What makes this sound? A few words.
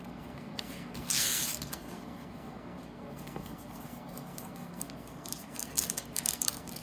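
card pack wrapper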